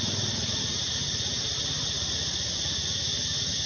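Steady outdoor background noise: a continuous high hiss over a low rumble, with no distinct event standing out.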